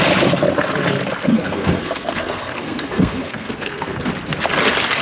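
Ice pouring out of a plastic bucket into a cooler, loudest at the start and thinning out. Then ice shifting as fish are pushed down into it, building again near the end.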